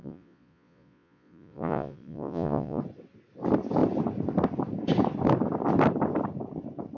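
Wind buffeting the microphone in irregular gusts: faint at first, then loud from about one and a half seconds in until just before the end.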